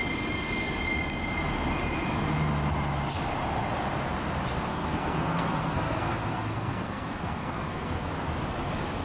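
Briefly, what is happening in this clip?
Hiroshima Electric Railway 1000-series PICCOLO articulated tram running through an S-curve, its wheels squealing against the rails in high steady tones over a constant rumble.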